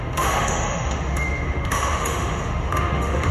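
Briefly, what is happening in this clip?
Badminton rally.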